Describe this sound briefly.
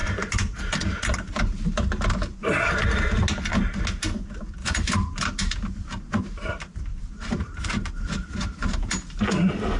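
Irregular small clicks, taps and light metallic rattles of hands working a fitting on the side of a garbage disposal unit under a kitchen sink.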